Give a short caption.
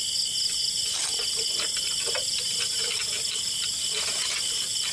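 Night insect chorus, a steady high-pitched trilling in several layers, with scattered brief rustles and knocks of leaves and twigs as a bamboo pole with a plastic bag on its tip is worked through the bush.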